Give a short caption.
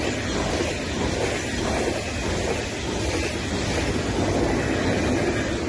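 Electric passenger train passing close by: a steady rumble of wheels on the rails, with the noise of the cars rushing past.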